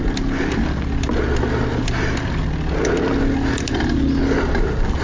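Transition Spur mountain bike being pedalled up a climb on a rocky dirt trail: a steady low hum of tyres and drivetrain with scattered ticks and clicks, the sharpest about three and a half seconds in.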